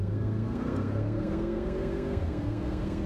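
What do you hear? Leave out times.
Audi S8 twin-turbo V8 with a full titanium aftermarket exhaust, heard from inside the car while accelerating.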